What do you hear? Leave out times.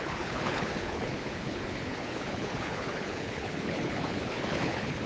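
Ocean surf.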